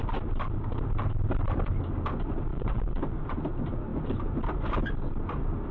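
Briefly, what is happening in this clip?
Tow truck's engine running under way, heard from the cab, its pitch rising and falling repeatedly as it accelerates and changes gear, with frequent short clicks and rattles.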